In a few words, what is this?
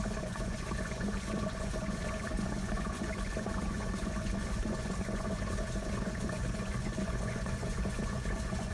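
fountain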